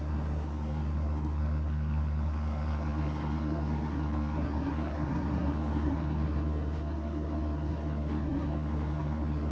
Jablanac-Rab, Ferry
Feery aproach harbour Jablanac
Ličko-Senjska županija, Hrvatska